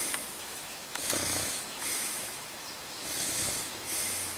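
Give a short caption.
A person snoring faintly in sleep.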